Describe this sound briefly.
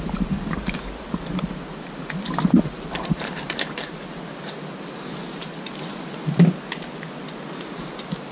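Handling noise: irregular small clicks, knocks and rustling of gear being handled close to the microphone.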